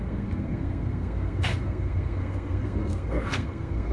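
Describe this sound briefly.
Steady low hum of an LED headlight bulb's built-in cooling fan running, with no ballast buzz, the sign that the HID kit is gone.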